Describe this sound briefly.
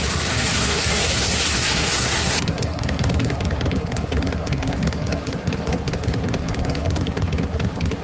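Small electric motor of a miniature model engine running steadily, driving a toy flour mill through a rubber-band belt, with a buzzing rattle and low hum.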